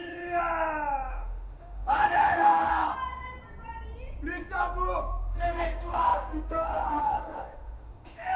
luxembourg, rue d'amsterdam, youth at night
In the night. The sound of a group of young people strolling by singing and shouting enjoying themselves. A car passing by.
international city scapes - topographic field recordings and social ambiences